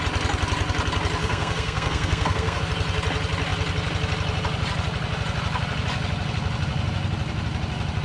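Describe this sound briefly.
Single-cylinder diesel engine of a two-wheel hand tractor running steadily with a fast chugging pulse while it plows a flooded rice paddy.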